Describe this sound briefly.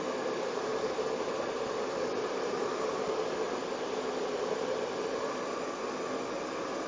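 Hand-held hot-air dryer running at a steady setting, a constant rush of air with a hum in it, blown close onto wet sculpting paste to dry it.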